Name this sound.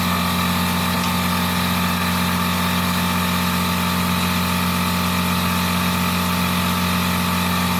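impact wrench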